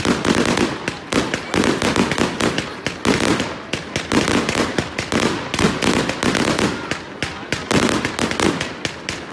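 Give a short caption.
Fireworks display.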